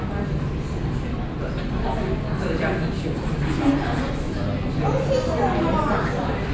MOS BURGER, Jungli City - Child with mom
Child with mom, In the fast food inside, voice conversation, Sony PCM D50 + Soundman OKM II
Taoyuan County, Taiwan, 16 September 2013